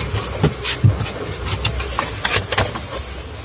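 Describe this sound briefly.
Hands handling plastic packaging and a car's carpeted boot floor board: scattered plastic rustling with irregular light taps and knocks.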